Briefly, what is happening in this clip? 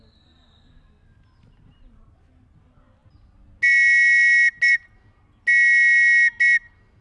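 A whistle blown as a scout signal.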